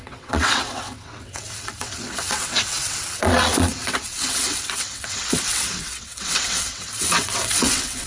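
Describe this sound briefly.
Cardboard box and plastic wrap being handled: a cardboard insert sliding and tapping, and plastic wrap crinkling and rustling, with scattered small clicks.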